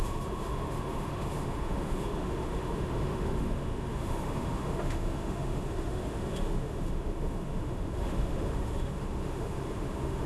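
Car running along a road, heard from inside the cabin: a steady low rumble of engine and tyre noise. A faint high whine fades out about halfway through.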